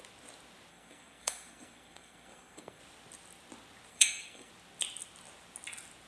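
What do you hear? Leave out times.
A person chewing a mouthful of soft bread-roll sandwich, with faint wet mouth sounds and a few short, sharp clicks and smacks.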